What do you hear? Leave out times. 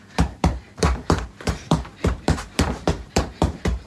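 Bare fists punching a Gallant freestanding punch bag: a few single thuds.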